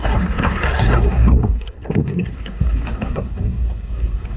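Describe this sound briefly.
Sea water splashing and lapping against a small outrigger canoe's hull, with a low wind rumble on the microphone.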